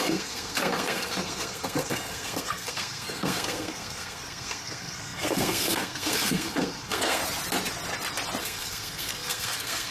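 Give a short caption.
Cardboard box and bagged kit parts being handled on a workbench.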